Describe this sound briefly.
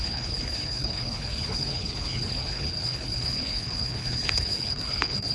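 Steady high-pitched insect drone, one unbroken tone, over a low rumble.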